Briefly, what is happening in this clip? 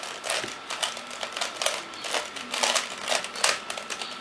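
Plastic 3x3 Rubik's cube turned by hand.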